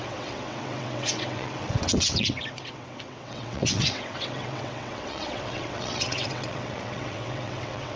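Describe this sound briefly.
Budgerigars chirping in an aviary.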